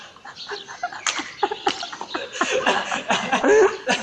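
A man laughing softly in short, breathy bursts.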